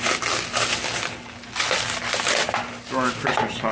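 Packaging crinkling and rustling in irregular bursts as a package is opened by hand, with a brief murmur from a man about three seconds in.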